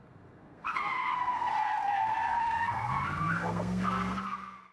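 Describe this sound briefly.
A car engine rumbling.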